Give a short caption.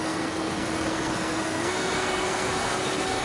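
Bixler 1.1 RC plane's brushless electric motor and pusher propeller, heard from on board, whining steadily over rushing air.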